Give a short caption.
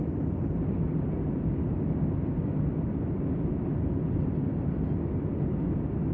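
Steady, even cabin noise of an airliner in flight at cruise altitude, heard from inside the cabin.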